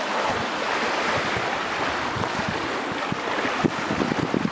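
Wind blowing across the camera microphone as a steady rushing hiss, with gusts buffeting it in the last couple of seconds, over the splashing of kayak paddles in the pool.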